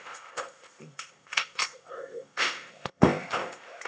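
.22 rifle shots: about half a dozen sharp cracks at irregular intervals, some louder than others, each with a short echo after it.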